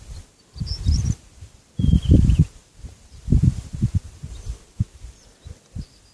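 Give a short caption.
Wind buffeting a phone microphone.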